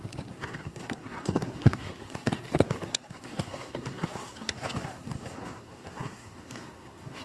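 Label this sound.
horse hooves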